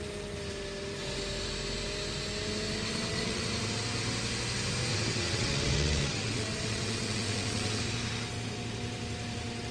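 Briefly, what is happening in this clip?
Scania N230UD double-decker bus's five-cylinder diesel engine under way, heard from the upper deck. It climbs in pitch as the bus pulls away.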